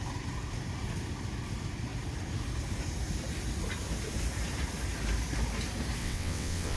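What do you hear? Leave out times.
Heritage passenger train rolling past, with a steady rumble and clicking of carriage wheels over the rails.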